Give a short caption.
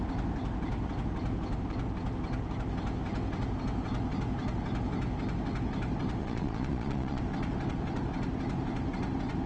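Diesel-electric locomotive engine idling with a steady, even throb.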